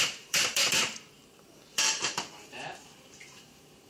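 Non-stick frying pan knocking and clattering against a metal sheet tray as it is turned upside down to release a steamed rice sheet: a quick run of sharp, ringing knocks in the first second, then another knock with a few lighter clatters about two seconds in.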